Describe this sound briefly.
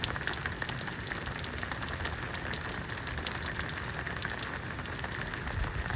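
Steady rain from a rainstorm: a dense patter of drops with a few sharper, louder drop hits scattered through it.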